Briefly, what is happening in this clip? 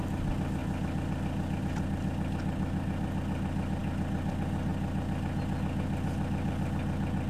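Narrowboat diesel engine running steadily at low revs, a low, even chugging hum.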